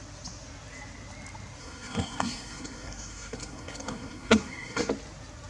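Several short, sharp crackles and clicks of dry leaves being handled by a foraging baby macaque, a pair about two seconds in and a cluster near the end, the loudest about four and a half seconds in, over a steady low background rumble.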